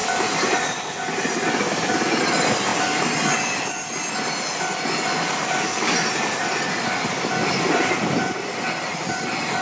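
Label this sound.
freight train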